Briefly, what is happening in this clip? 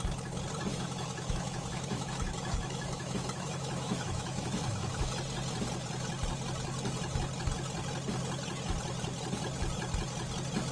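The 1982 Pontiac Trans Am's carbureted V8 engine idling steadily.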